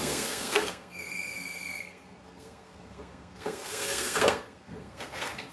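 Aluminium slide table of a home-built CNC machine pushed along its linear rails, sliding twice with a knock as each slide stops, then a shorter slide near the end. A brief high squeal comes between the first two slides.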